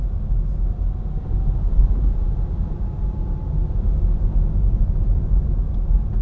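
Car driving slowly, a steady low rumble of engine and road noise heard from inside the cabin.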